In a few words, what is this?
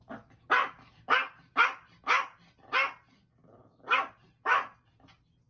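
dog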